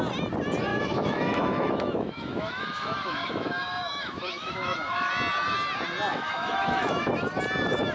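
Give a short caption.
Several voices at the trackside shouting encouragement to passing middle-distance runners, the calls overlapping with hardly a break.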